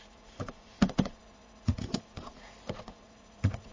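Keys being typed on a computer keyboard: about ten sharp clicks at an uneven pace as a short name is typed.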